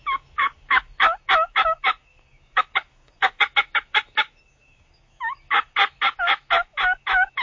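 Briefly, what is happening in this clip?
Wild turkey gobblers gobbling.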